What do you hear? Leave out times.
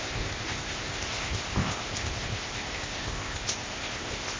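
Steady rain falling during a thunderstorm, an even hiss with scattered sharp ticks of individual drops striking.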